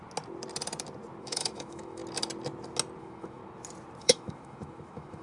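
A 10 mm ratcheting box wrench clicking as it tightens a bolt on a wall mount bracket: a few quick runs of ratchet clicks, then a couple of single clicks.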